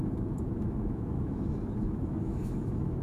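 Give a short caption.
Steady low road and tyre noise inside a Toyota's cabin at freeway speed.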